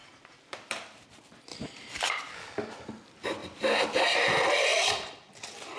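Budget metal bench plane rubbed with a stick of wax and set down with a few clicks, then pushed through one long stroke on cherry, a rasping cut about a second and a half long about halfway in. The cut is uneven, which the woodworker puts down to a poorly supported blade flexing: it digs in and bounces out.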